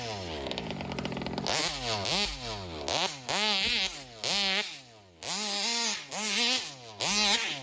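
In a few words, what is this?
RC car engine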